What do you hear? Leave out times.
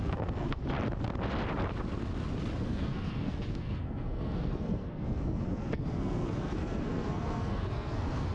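Steady wind buffeting on a GoPro's microphone as a skier descends a steep slope at speed, with the sharp scrape of ski edges on crusty snow now and then.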